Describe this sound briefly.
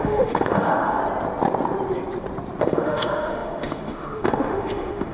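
Tennis serve and rally on a hard court: sharp racket strikes and ball bounces.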